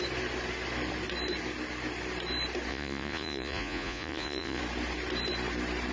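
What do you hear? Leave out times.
V-Guard Esfera pedestal fan running with a steady motor hum and rush of air.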